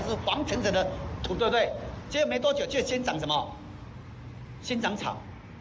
300台灣新竹市香山區長興街262巷36號 - 紅樹林解說
新竹驚奇海岸(張登凱老師解說香山溼地)